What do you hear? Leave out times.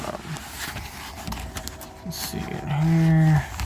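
Small clicks and scraping of metal parts inside a pickup door as the lock cylinder's metal retaining clip is pushed back into place, the clip not yet seating.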